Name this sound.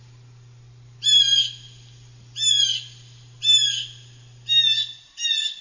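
blue jay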